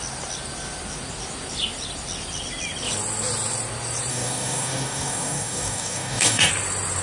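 A homemade 44-inch fiberglass takedown bow being shot: two sharp cracks about a fifth of a second apart near the end, the string snapping forward on release and the arrow striking the target. Faint insect chirping underneath.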